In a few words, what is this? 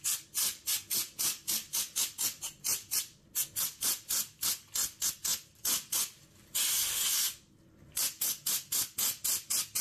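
compressed air can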